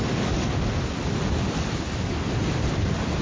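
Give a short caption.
Surf crashing under a rocky sea arch and spouting through blowholes: a continuous, heavy rumble with wind buffeting the microphone.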